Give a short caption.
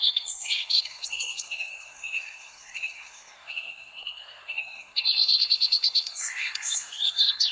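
Songbirds singing, with overlapping chirps, whistled phrases and rapid trills.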